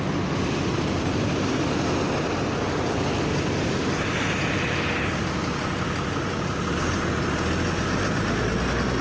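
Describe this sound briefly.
A bus running at the stop and pulling away, its engine rumbling, over steady traffic and tyre noise on a wet road.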